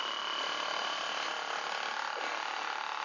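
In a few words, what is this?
massage gun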